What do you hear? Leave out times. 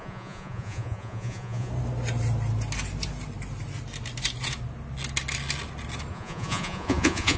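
Irregular clicks and knocks of plastic parts being handled on an opened Epson LQ-2190 dot matrix printer, with a low hum that comes and goes underneath.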